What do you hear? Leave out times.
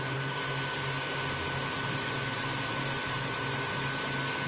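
Creality Ender 3 V2 3D printer running a print: its fans and motors give a steady hum with a constant high tone over a soft whirring hiss.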